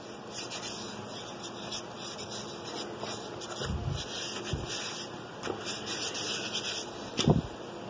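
Paper rustling and rubbing as a paper pattern is handled and smoothed by hand over blue painter's tape on a wood blank, with a few soft thumps on the bench, the loudest near the end.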